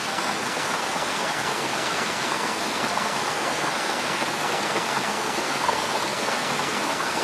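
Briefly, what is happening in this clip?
Forest stream rushing over rocks: a steady, unbroken wash of running water.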